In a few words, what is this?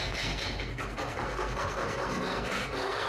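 rubbing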